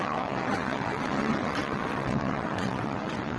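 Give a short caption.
Road traffic on a wide city street.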